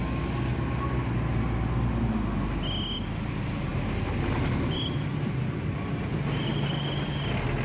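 Diesel engine of a loaded Mitsubishi dump truck running as it drives past close by, with three short high squeals about two and a half, four and a half and six and a half seconds in.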